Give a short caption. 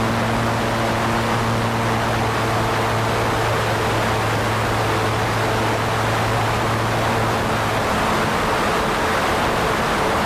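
A large radio-controlled Spitfire's 60cc gasoline engine and propeller running in flight, heard from a camera on the tail, with steady wind rush.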